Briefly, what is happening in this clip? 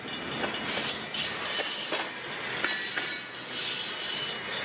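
Diesel freight train passing.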